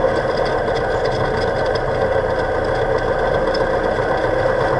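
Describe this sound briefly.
Cessna 172's piston engine and propeller running steadily at low taxi power, heard from inside the cabin.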